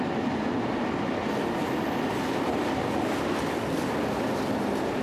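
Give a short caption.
Freight trains hauled by electric locomotives passing at close range, their wheels running over the rails.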